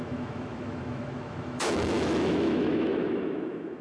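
A single 300 PRC rifle shot from a Seekins Havak PH2 firing Hornady Precision Hunter 212 grain ELD-X, a sudden crack about two seconds in followed by a long rolling echo that fades away. A steady low hum runs underneath.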